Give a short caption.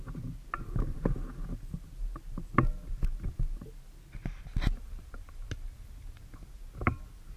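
Water lapping and slapping against the hull of a small boat over a steady low rumble, with scattered knocks and clicks throughout and a few louder swells of splashing noise.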